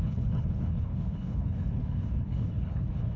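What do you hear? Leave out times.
JR West 521 series electric train running at speed, heard from inside the car: a steady low rumble of wheels on rail with a faint steady high tone above it.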